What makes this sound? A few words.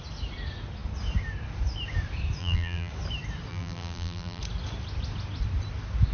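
bird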